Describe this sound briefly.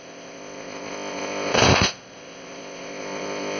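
High-voltage arcing from a neon sign transformer, crackling in loud bursts.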